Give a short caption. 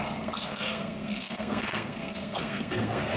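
Biting into and chewing a puffed spelt cake topped with chicken.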